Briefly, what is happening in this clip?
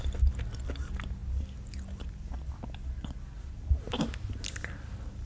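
Crunchy food being bitten and chewed close to a microphone.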